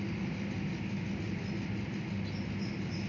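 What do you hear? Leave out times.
Battered kepok banana fritters deep-frying in a wok of hot oil: a steady sizzle and bubbling, with a low hum underneath.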